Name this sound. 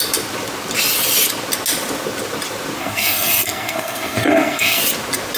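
vegetable peeler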